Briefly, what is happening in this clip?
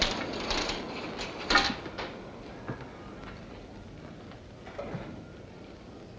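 Elevated railway train passing by.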